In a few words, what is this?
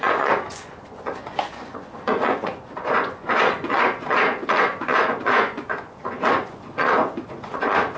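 metal file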